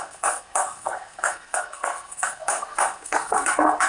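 A spoon stirring thick semolina (rava) idli batter in a ceramic bowl, making soft, rhythmic scraping strokes about three a second that come faster near the end. The batter has just been mixed with baking soda and is frothing up.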